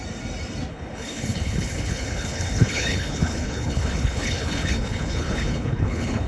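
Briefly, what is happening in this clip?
Train running on the rails with a steady rumble.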